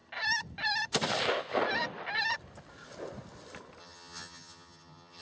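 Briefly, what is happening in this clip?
Rabbit distress predator call: a rising squeal.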